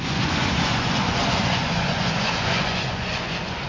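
Jet airliner's engines at takeoff, a steady full rush of noise that swells in at the start and eases off a little near the end.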